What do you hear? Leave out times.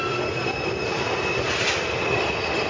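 New York City Subway 5 train pulling out of the station and running away down the tunnel, its wheels running on the rails with a steady rumble.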